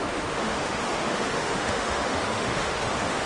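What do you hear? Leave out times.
Tsunami floodwater running: a loud, steady, unbroken rush of moving water.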